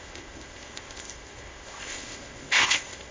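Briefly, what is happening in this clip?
Dead conifer branches being snapped by hand for firewood.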